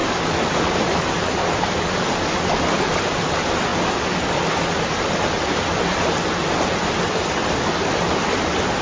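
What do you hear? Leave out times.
Steady, even rushing noise like running water, unbroken and unchanging, serving as the masking sound bed of a subliminal audio track.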